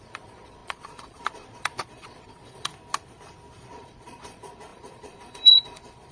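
Several sharp plastic clicks from the buttons of an L900 Pro SE MAX drone's remote controller being pressed, then one short high-pitched beep from the controller a little after five and a half seconds in.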